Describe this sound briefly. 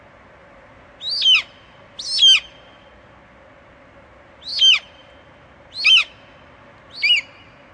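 Bald eagle calling: thin, high-pitched piping notes, each falling in pitch, given in runs of two to six with pauses between, over a faint steady background hum.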